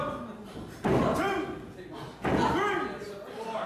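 A wrestler's booted kicks landing on an opponent slumped in the ring corner: three sudden thuds, a little over a second apart, each followed by shouting.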